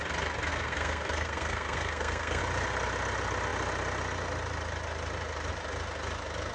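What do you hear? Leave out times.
John Deere 2030's four-cylinder diesel engine running as the tractor drives off, its sound growing gradually fainter as it pulls away.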